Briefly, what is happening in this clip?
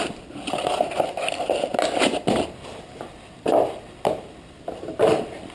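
Handling noise on a wooden workbench.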